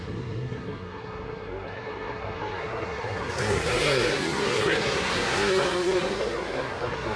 Brands Hatch GP Circuit, West Kingsdown, Longfield, UK - british superbikes 2004 ... supersports ...
british superbikes 2004 ... supersport 600s qualifying one ... one point stereo mic to minidisk ...
19 June